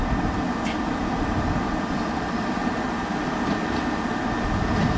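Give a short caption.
T4 tram-train (Siemens Avanto) approaching on the rails and running past close by.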